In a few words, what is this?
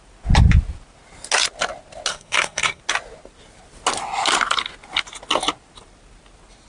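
plastic toys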